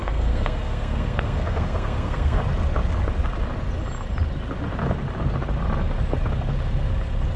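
A car rolling along a gravel road: a steady low rumble from tyres and engine, with many small crackles and pops of gravel under the tyres.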